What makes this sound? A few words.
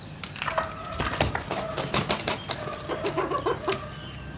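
birds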